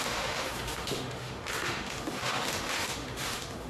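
Clear plastic bag crinkling and rustling as it is handled and opened to take out a garment, in several bouts that fade out near the end.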